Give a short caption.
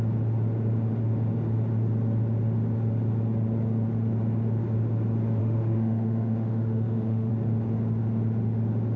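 Cabin drone of a Pilatus PC-12 in flight: its single PT6A turboprop engine and propeller make a loud, steady low hum over rushing air noise, unchanging throughout.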